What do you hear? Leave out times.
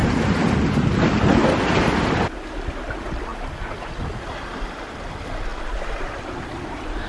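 Wind buffeting the microphone over the sea washing against rocks.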